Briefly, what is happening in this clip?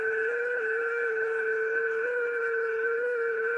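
FT8 digital-mode signals in a ham radio receiver's audio on 20 metres, faint.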